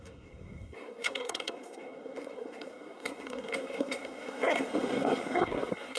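Ratchet and socket working a 10 mm bolt out of a car engine's alternator decoupler bracket: scattered metal clicks and clinks, with a short squeaky rasp about four and a half seconds in.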